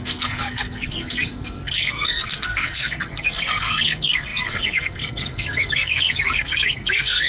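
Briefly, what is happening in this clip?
Budgerigars chattering, a dense, unbroken stream of chirps, warbles and squawks.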